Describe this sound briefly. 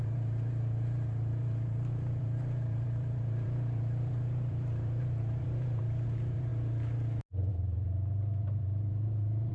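Polaris RZR 900 side-by-side's engine running steadily under way.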